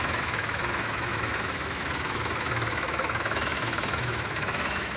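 Diesel engines of several Sonalika tractors running steadily at low speed, the nearest one close by with a low, even chugging.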